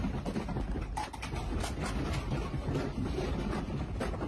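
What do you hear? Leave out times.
A continuous low rumble with dense rattling and clattering as an earthquake shakes the room, its furniture and fittings.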